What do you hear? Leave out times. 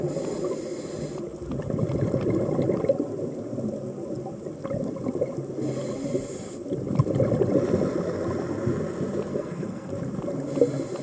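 Scuba diver breathing through a regulator underwater.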